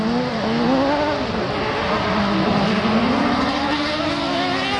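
Autocross cross buggies racing, several engines revving hard at once, their pitch rising and falling as the drivers accelerate and lift; near the end one engine climbs in pitch.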